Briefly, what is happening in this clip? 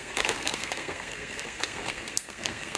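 Croissant dough cooking inside a closed waffle maker: a steady hiss.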